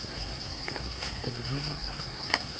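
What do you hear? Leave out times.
Steady high-pitched drone of insects.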